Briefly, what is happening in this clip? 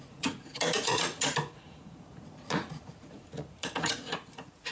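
A long screwdriver prying and scraping at the small clips inside an Opel Vectra B car door: irregular bursts of scraping, rattling and clicking.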